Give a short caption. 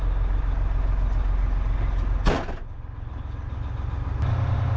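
Semi truck's diesel engine running, heard from inside the cab.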